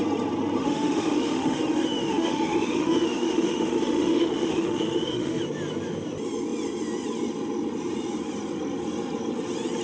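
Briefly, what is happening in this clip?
Radio-controlled Zetros dump truck driving over dirt, its drive running steadily, with a few abrupt shifts in tone.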